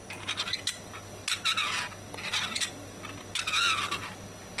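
A one-piece 3D-printed plastic bellows mechanism squeezed by hand again and again, each squeeze giving a short noisy burst, about one a second.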